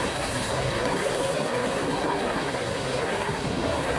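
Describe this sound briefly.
Empty coal gondolas of a freight train rolling past at speed: steady rumble and rattle of steel wheels on the rail, with a regular clickety-clack. Thin steady squealing tones from the wheels run through it.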